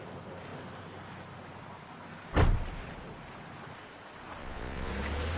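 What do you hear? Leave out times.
A few light clicks.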